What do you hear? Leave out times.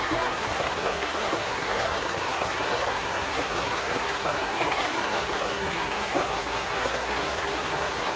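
Creek water flowing and splashing over stones: a steady, even rush.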